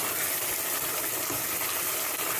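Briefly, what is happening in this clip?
Ground-meat tomato sauce bubbling and sizzling steadily at a simmer in a pot, nearly done.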